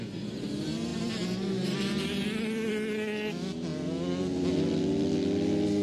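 Several motocross bikes running on a dirt track: overlapping engine notes revving up and dropping back as riders go through the gears.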